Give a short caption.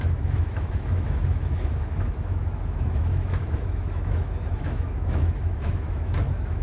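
Scania N230UD / Alexander Dennis Enviro400 double-decker bus under way, heard from inside at the front: a steady low diesel engine and road drone, with frequent clicks and rattles from the bus body and fittings.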